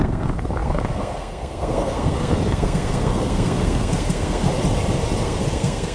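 ScotRail Class 158 diesel multiple unit passing close by: its underfloor diesel engines and wheels on the rails make a steady rumble that grows louder about one and a half seconds in as the train draws alongside.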